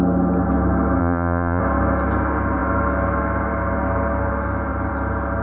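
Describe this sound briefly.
34-inch Paiste Symphonic gong played with soft felt mallets.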